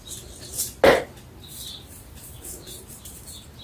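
Dried oregano being poured from a glass spice jar and sprinkled by hand: mostly very quiet, with one sharp knock about a second in as the glass jar meets the stone countertop.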